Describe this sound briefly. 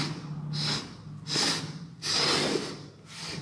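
Handling noise from a small plywood speaker box being adjusted by hand.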